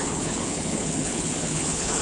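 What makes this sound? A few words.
street ambience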